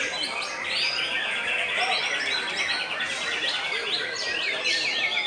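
Caged white-rumped shamas singing at once in a contest, a dense overlap of fast trills, chatters and whistles with no gap.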